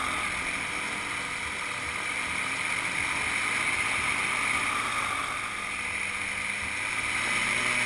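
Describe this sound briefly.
Weight-shift microlight trike's engine and propeller running while it taxis, the engine speed rising and falling several times.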